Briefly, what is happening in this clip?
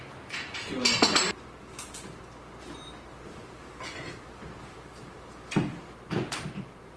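Scattered knocks and clattering of objects being handled.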